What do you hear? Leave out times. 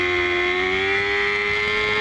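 Racing motorcycle engine heard from on board, revving hard under throttle.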